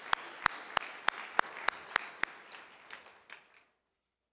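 Audience applause, with one person's loud, even claps close to the microphone about three a second. The applause fades away about three and a half seconds in.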